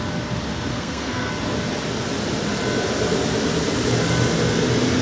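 Road traffic: a motor vehicle's engine running, its low hum growing louder in the second half.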